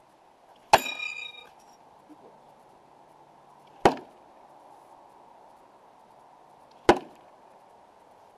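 Thrown knives striking a wooden target board three times. The first hit, about half a second in, gives a metallic clang that rings for about half a second. The next two, about three seconds apart, are short sharp thunks as the blades stick in the wood.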